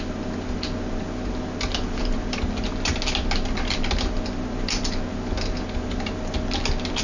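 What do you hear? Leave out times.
Computer keyboard typing in irregular runs of keystrokes, over a faint steady hum.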